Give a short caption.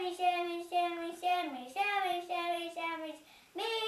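A young boy singing, a string of sung phrases of held notes with short breaks for breath between them.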